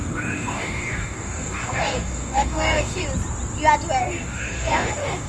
Wilshire Park, Gainesville, GA USA - The Playground
Children playing at a city park playground. Some cars occasionally drifting past.
7 August, 19:50